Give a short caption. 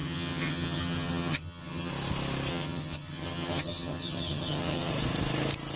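Engine of a Leshy 2x2 two-wheel-drive motorcycle running and revving up and down as the bike works through deep mud. The sound cuts off abruptly a few times.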